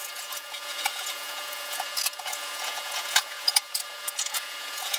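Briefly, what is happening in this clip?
A pan of water with chicken wings and bay leaves heating up to a rolling, foaming boil: steady bubbling crackle with many small pops.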